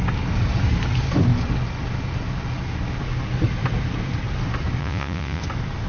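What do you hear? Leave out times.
Car cabin noise while driving: a steady low rumble of engine and road.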